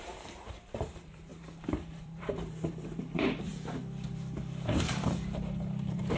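About half a dozen scattered knocks and clatters of objects being handled, the loudest about three seconds in, over a steady low hum that sets in about half a second in.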